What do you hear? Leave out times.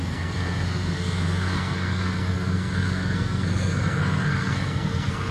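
A motor running steadily with a low hum.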